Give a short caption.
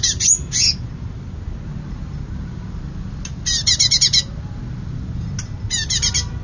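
Caged blue-winged leafbird (cungkok) singing in five short bursts of fast, high, rattling repeated notes, the 'bessetan' phrases bird-keepers prize.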